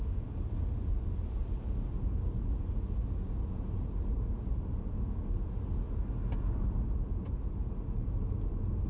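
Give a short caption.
Car engine and road rumble heard from inside the cabin while driving.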